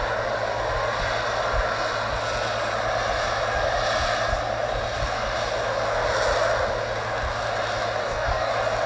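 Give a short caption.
F-35B Lightning II hovering in short-takeoff/vertical-landing mode, its F135 jet engine and lift fan making a steady jet roar with a rumbling low end.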